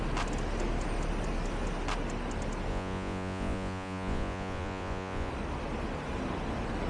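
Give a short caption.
Steady road traffic noise from buses and cars.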